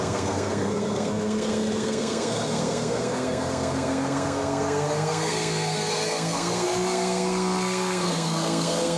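Diesel engine of a modified garden pulling tractor running loud under load, pulling a weight sled. About five seconds in it revs up as the pull gets going, its pitch climbing and wavering before settling again near the end.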